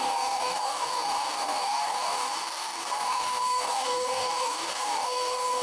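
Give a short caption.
Table saw running while a walnut board is ripped along the fence: a loud, steady machine sound whose pitch dips and recovers several times as the blade takes the load of the cut.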